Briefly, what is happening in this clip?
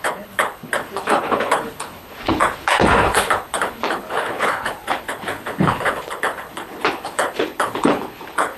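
Table tennis ball clicking back and forth off rubber paddles and the table in a run of short drills: a backhand sidespin serve, the return, and a forehand loop attack. Brief pauses fall between the rallies.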